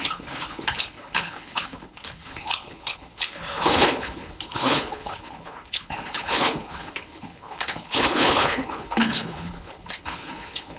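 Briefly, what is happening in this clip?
Close-miked eating sounds of a sauce-coated fried chicken leg being bitten, chewed and sucked off the bone: irregular wet smacks and chewing noises.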